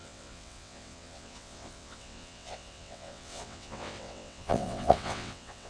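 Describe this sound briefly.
Handling noises from a plastic scale model car being turned over in the hand: a few light clicks and taps.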